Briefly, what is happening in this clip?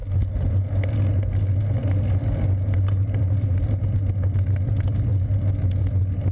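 Loud, steady low rumble of a moving bicycle picked up through a seat-post-mounted GoPro Hero 2: wind and road vibration on the camera.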